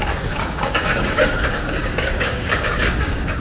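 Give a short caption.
Footsteps crunching in fresh snow, with wind buffeting the microphone and scattered sharp clicks.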